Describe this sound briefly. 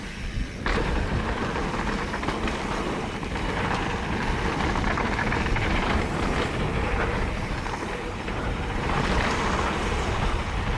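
Mountain bike ridden fast down a dirt trail: wind buffeting the microphone with a steady rumble, tyres rolling on dirt and the bike rattling, with a few sharp knocks over bumps.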